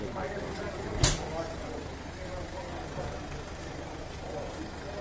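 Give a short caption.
Passenger van engine idling, a steady low hum, under indistinct crowd chatter.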